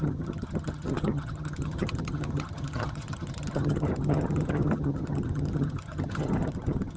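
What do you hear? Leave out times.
Wind rushing over the microphone during a bicycle ride.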